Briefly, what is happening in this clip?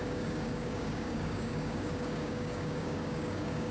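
Plastic recycling and pelletizing line running: a loud, steady mechanical din of electric motors and machinery.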